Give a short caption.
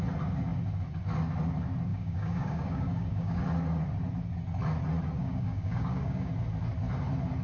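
Fox-body Mustang's engine running at a low, loud idle as the car creeps into the garage, its low note wavering up and down in pitch.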